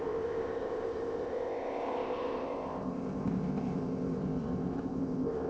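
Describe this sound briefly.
2006 Honda VFR800 Interceptor's V4 engine through a Two Brothers Racing exhaust, revving up and down again and again as the rider accelerates and eases off, with several quick, sharp drops in pitch.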